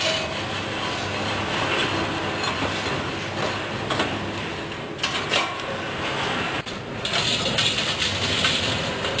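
Coffee-roasting machine running, its drum turning with the beans tumbling and rattling inside: a steady rattling noise with a few sharp clicks. It breaks off for an instant about six and a half seconds in.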